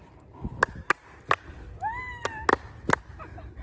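About half a dozen sharp knocks at uneven intervals. A short, high cry rises and falls about two seconds in.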